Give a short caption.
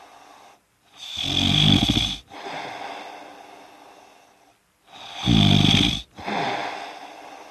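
Someone snoring deeply in sleep.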